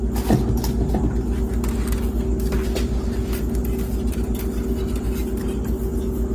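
Soldering iron and solder wire being handled: scattered small clicks and scrapes, with a short sliding scrape that falls in pitch about half a second in, over a steady low electrical hum.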